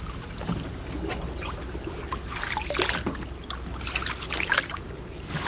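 Bare feet splashing and squelching through shallow water and mud, with small irregular splashes and trickles, thickest about two and a half seconds in and near the end.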